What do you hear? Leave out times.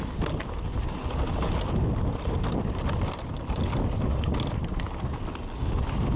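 Mountain bike running fast down a dirt trail: heavy wind noise on the microphone, with tyres crunching over dirt and the bike rattling and knocking over bumps throughout.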